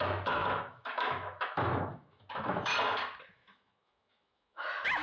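Knocking on a wooden door by hand: a run of loud, sharp knocks over the first three seconds, each ringing briefly in the room. A person starts laughing near the end.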